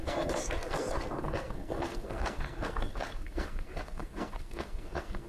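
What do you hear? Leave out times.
Close-miked chewing and mouth sounds of food eaten by hand, a dense run of small wet clicks and crunches.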